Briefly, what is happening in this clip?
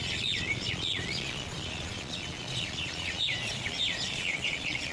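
Many small birds chirping together, quick high chirps overlapping densely and continuously, over a low background rumble.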